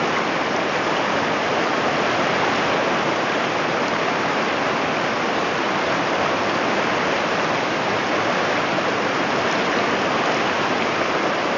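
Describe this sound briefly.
Steady rushing of river water.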